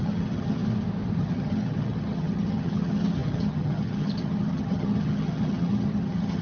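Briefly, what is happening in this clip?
A steady low hum of running machinery, with a few faint clicks and taps as fingers handle the taped circuit board.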